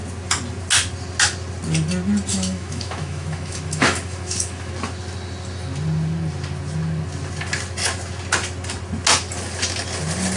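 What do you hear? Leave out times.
Sharp clicks, five or six in all, as metal hair clips and make-up items are handled, over a steady low hum. A low voice murmurs a few times without clear words.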